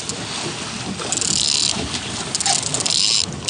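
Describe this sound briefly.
A fishing reel whirring in several short spells, from line being cranked in or pulled off, over steady wind noise on the microphone.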